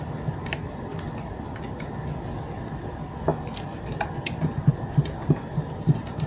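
Blue slime being poked and squished by fingers, giving faint sticky clicks and small pops, more of them in the second half.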